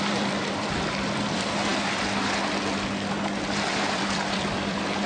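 Motorboat engine running with a steady low hum, over a constant wash of wind and water noise.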